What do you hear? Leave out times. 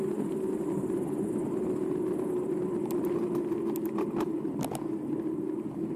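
Mountain bike tyres rolling on asphalt, giving a steady road hum.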